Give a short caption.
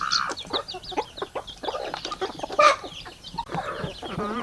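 A flock of chickens clucking and calling as they feed, with a few sharp taps among the calls.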